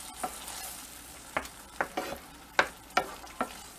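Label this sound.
stirring pan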